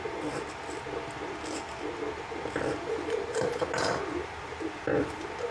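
Small clicks and light knocks of metal and plastic as an AnkerMake M5 hot end is handled: the aluminium heat block is pulled out of a plastic service block and worked with a quarter-inch deep socket on its nozzle. A handful of sharp taps come in the second half.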